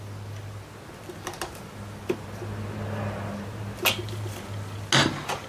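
Light clicks and taps of hand tools on a leaf blower's plastic handle and throttle-cable fitting, with a sharper click about four seconds in and a louder one about five seconds in, over a faint low hum.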